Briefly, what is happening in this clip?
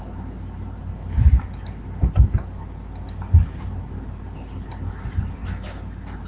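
Computer mouse clicks and keyboard key presses in a few short clusters, over a low steady background hum.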